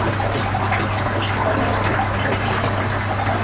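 Aquarium filter return water pouring into the tank and splashing at the surface, a steady trickle over a steady low hum.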